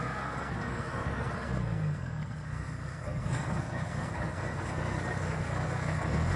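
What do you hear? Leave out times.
Kubota DC-70 rice combine harvester running while it harvests, its diesel engine giving a steady low note.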